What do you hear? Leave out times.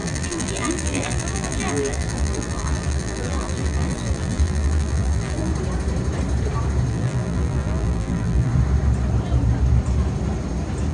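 Underground railway station ambience: a steady low rumble and hum of escalators and station machinery, with indistinct voices of passengers.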